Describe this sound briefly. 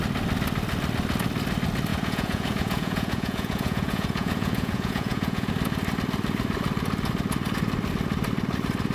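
Yanmar single-cylinder diesel engine of a walking hand tractor running steadily under load while its cage wheels and plow work a flooded rice paddy.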